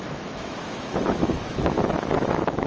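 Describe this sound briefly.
Ocean surf breaking in a steady rushing wash.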